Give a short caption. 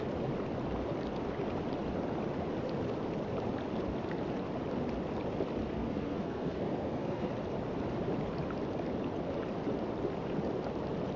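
Shallow river water rushing and rippling over rocks in a steady, even flow.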